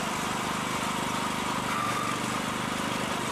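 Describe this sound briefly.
Small air-cooled single-cylinder petrol engine of a Yanmar TG162 dump carrier running steadily.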